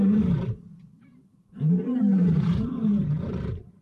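A pair of lions giving their dawn territorial roar: deep, loud roaring calls in bouts, one ending under a second in and another from about two seconds in to near the end.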